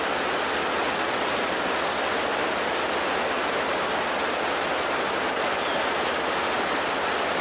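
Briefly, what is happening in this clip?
Steady rush of muddy floodwater running down a rain-swollen ravine.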